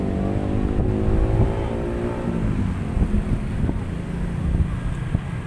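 A motor vehicle engine passing on the road, its steady hum falling in pitch and fading about two and a half seconds in as it goes by, then a low traffic rumble with a few light clicks.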